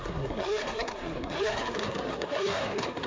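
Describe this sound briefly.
Straight-piped McLaren's twin-turbo V8 revved hard again and again through a custom exhaust, with rapid crackling and popping between the revs.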